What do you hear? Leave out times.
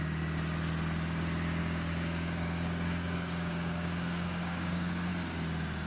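Land Rover Discovery's engine pulling steadily under load through deep mud, holding nearly the same revs with small shifts in pitch.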